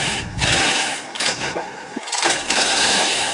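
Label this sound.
wood lathe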